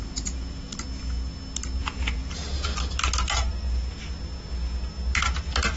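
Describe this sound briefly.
Computer keyboard keys clicking as short terminal commands are typed, in a few quick bursts of keystrokes, faint against a low steady hum.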